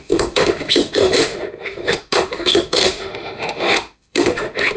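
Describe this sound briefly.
Wooden fingerboard clacking and tapping repeatedly on a hard surface as tricks such as kickflips are attempted again and again: irregular clusters of sharp clicks with brief gaps between them.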